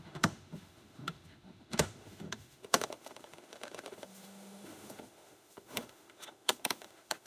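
Trim-panel retaining clips popping loose as the lower B-pillar trim panel of a Toyota RAV4 is pulled off by hand: scattered sharp clicks and snaps, with several in quick succession near the end. The pops are normal, just the tabs coming free.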